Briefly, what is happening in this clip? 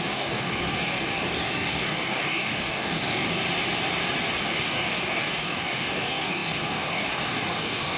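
Jet engines of an Airbus A320-family airliner running as it taxis and turns on the runway.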